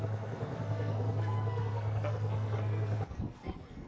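An amusement ride's machinery runs with a steady low hum, with faint voices over it. It cuts off abruptly about three seconds in, giving way to outdoor crowd chatter.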